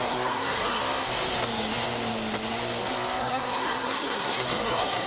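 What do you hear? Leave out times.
Fiat 131 rally car's engine heard from inside the cabin, revving hard under load.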